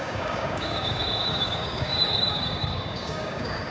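A basketball bouncing on a hardwood gym floor during play, amid the hall's echoing background noise, with a thin high steady tone from about a second in to near the end.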